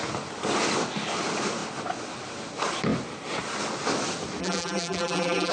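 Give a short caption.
Clothing rustling as a person gets dressed and pulls on sneakers, with a few sharp knocks and thumps.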